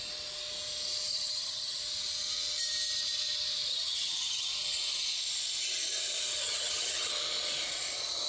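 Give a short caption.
N-scale model train running.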